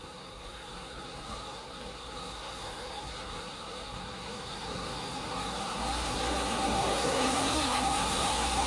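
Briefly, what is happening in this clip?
Motor vehicle engine running amid road noise.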